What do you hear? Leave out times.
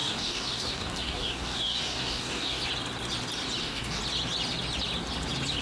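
A foraging flock of house sparrows and common grackles, a dense, continuous chatter of short chirps and calls with no breaks.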